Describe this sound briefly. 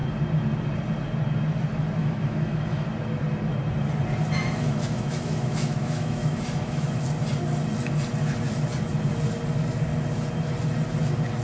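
Steady low hum of a ventilation fan.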